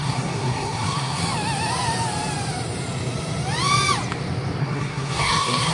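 3-inch micro racing quadcopter's motors whining in flight, the pitch wavering at first and then rising and falling in two arcs, about three and a half and five and a half seconds in, as the throttle is punched and let off, over a steady low rumble.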